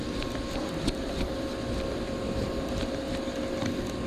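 Wind buffeting the microphone over a steady machinery hum, with a few faint clicks as a baitcasting reel is cranked.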